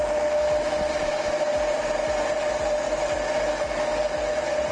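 Hand-held immersion blender running steadily with a constant motor whine, its blade held at the bottom of a plastic beaker, emulsifying oil into homemade garlic mayonnaise.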